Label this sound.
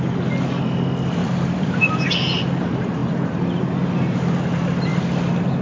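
lake waves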